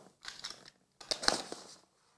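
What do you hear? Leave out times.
A box cutter slitting the plastic shrink-wrap on cardboard hobby boxes of trading cards, with the wrap crinkling and tearing and the boxes scraping as they are handled.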